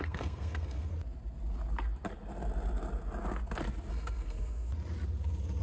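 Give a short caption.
Skateboard on asphalt and a concrete curb: wheels rolling, metal trucks grinding along the curb edge on 5-0 grind attempts, and repeated sharp clacks of the board striking the ground.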